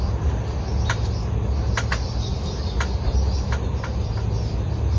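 Hummingbird giving short, sharp chip notes, irregularly spaced about a second apart, over a steady low rumble.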